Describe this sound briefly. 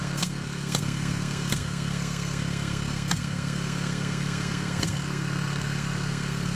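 A portable generator's engine runs steadily under six sharp shots of a pneumatic framing nailer driving nails into roof sheathing.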